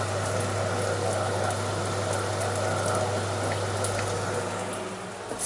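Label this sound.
water tap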